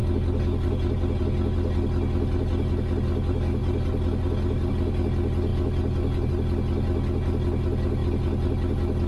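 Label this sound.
car engine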